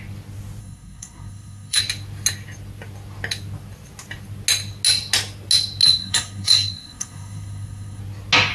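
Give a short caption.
Small kitchen utensils clicking and clinking in quick runs of several sharp, light taps, over a faint steady hum.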